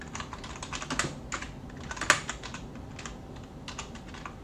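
Typing on a computer keyboard: irregular keystrokes in short runs, with one louder stroke a little over two seconds in.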